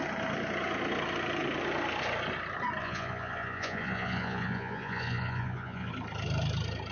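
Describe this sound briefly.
Diesel tractor engines running and pulling through mud, with scattered clattering from the machinery.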